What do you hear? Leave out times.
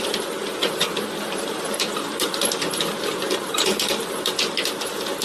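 A running treadmill with a steady motor hum, overlaid by irregular clicking and tapping of a dog's and a cat's claws on the moving belt.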